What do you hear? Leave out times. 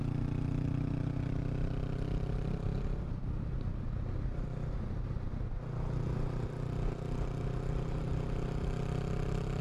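Honda Rebel 500's parallel-twin engine running under throttle at road speed, its note slowly rising.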